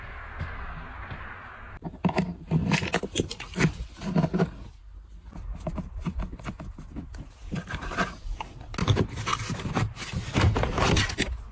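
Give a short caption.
Plastic interior trim of a Volkswagen Passat being taken apart by hand: panels and clips clicking, knocking and rattling as they are pried off and handled.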